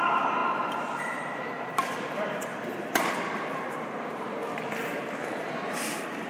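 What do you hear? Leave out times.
Indistinct voices in a large, echoing gym hall.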